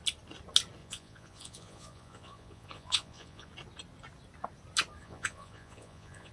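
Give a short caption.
Close-miked chewing of pork and rice, with irregular wet mouth clicks and smacks throughout, a few louder than the rest.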